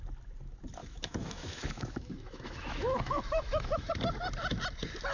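Water splashing and churning as a king mackerel thrashes at the surface beside a kayak while it is gaffed, over wind rumbling on the microphone. In the last couple of seconds there is a fast run of short, repeated squeaks, about four a second.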